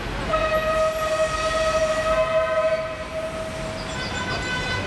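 A modern articulated tram passes. A steady high tone with overtones starts about half a second in and is held for about three and a half seconds over the rumble of the tram running.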